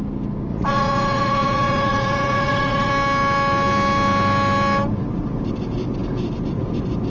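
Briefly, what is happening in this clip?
Steady engine and road noise inside a truck cab.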